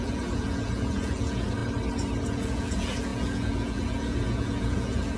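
Steady low mechanical hum that keeps an even level throughout, with a few faint constant tones riding on it.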